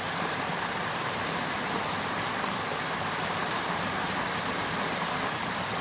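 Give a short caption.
Steady rush of river water pouring over a low concrete weir into a shallow pool.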